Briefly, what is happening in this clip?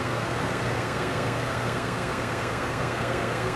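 Steady room tone: an even hiss with a faint low hum underneath.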